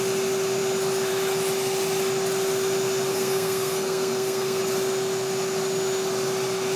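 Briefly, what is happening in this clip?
Shop vac running steadily with a constant motor whine, sucking residual water and debris out of the dishwasher's sump through the drain-pump port.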